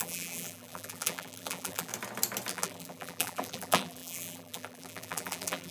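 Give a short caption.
A spatula stirring thick peanut butter fudge in a metal saucepan, making irregular scraping and clicking against the pot.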